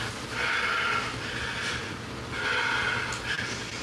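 A man breathing heavily through his nose: two short, noisy huffs about two seconds apart.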